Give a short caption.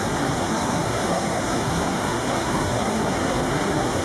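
Muddy brown river water in flood pouring over wide falls of rock ledges: a loud, steady, unbroken rush of falling water.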